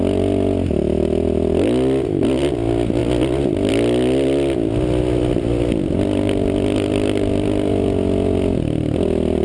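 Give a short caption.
Off-road vehicle engine running under way on sand, its pitch rising and falling repeatedly as the throttle is worked.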